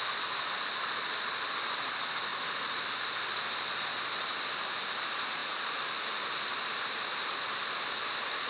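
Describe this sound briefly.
A shed full of MAX910 air-jet weaving looms running at speed: a dense, steady machine din topped by a loud, constant high-pitched hiss from the air jets that carry the weft.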